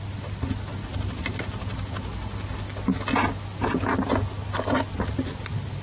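Chinchilla picking up and crunching a nut: a cluster of small crunches and clicks about three to five seconds in, and one more click near the end, over a faint steady low hum.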